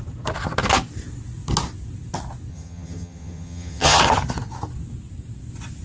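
Handling noise as one paper reading card is swapped for the next: a few light clicks and knocks, and a louder rustling clatter about four seconds in.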